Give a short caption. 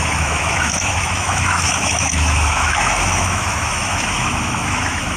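Shallow seawater washing and lapping at the shore, with a low steady rumble underneath and a few faint splashes.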